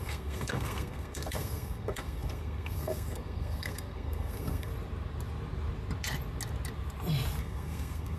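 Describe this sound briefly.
Scattered light metallic clicks and clinks of a hand tool against the rocker arms and lifters of a Chrysler 4.7 L V8's open valve train, over a steady low hum.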